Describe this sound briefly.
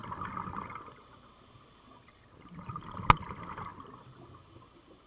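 Scuba regulator exhaust bubbles heard underwater.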